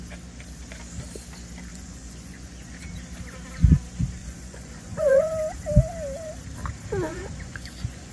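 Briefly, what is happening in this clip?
Small dog whining in wavering, high cries, complaining at being left behind.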